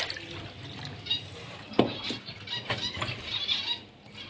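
Water poured from a steel pot into a ceramic bowl, splashing and trickling. About two seconds in come a few knocks as the bowl is handled.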